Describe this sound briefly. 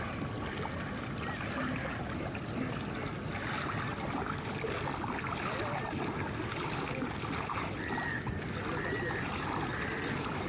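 Water sloshing and splashing steadily as a person wades knee-deep through floodwater.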